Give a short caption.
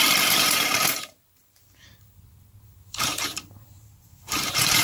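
SIDEL 770 seven-cylinder model radial engine, converted to gasoline with CDI ignition, being hand-started by flipping the wooden propeller.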